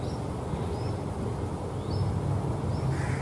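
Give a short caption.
Birds calling outdoors.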